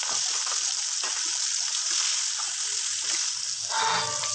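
Hilsa fish pieces frying in hot oil in a kadai: a steady high sizzle with a few small spattering crackles.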